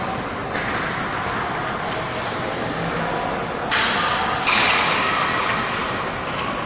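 Ice hockey play at rinkside: a steady wash of skate blades on the ice and rink hall noise, with sharp skate scrapes with a trailing hiss a little under a second in and again about four and five seconds in.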